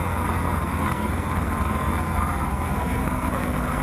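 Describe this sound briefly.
Wind rushing over a Skywalker FPV plane gliding with its electric motor throttled off, heard on the onboard camera's microphone. A thin, steady whine runs through it and drifts slowly lower in pitch.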